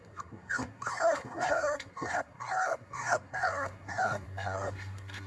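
Young Doberman puppy whimpering: a quick run of about a dozen high whines, each sliding down in pitch, about three a second, stopping near the end.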